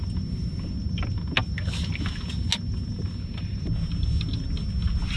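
Steady low background rumble in a small boat, with scattered light clicks and knocks of fishing tackle being handled and one sharper click about two and a half seconds in.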